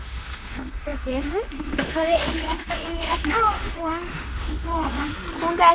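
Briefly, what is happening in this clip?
Soft, indistinct children's voices chattering as they play, the words too faint to make out.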